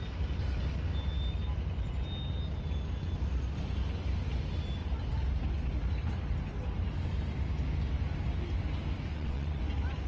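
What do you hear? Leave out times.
City street traffic: a steady low rumble of vehicles running.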